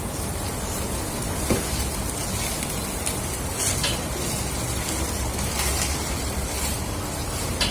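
Chicken biryani rice and masala sizzling softly in a wok as it is stirred and folded with a plastic spoon, with a few sharp scrapes and taps of the spoon against the pan.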